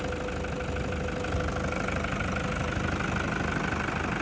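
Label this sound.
diesel engine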